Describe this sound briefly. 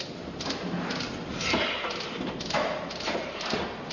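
Milking units being handled and attached to cows in a milking parlour.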